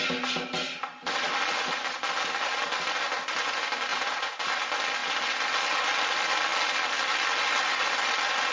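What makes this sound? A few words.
firecrackers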